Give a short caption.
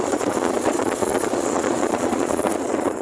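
Motorcycle riding on the road.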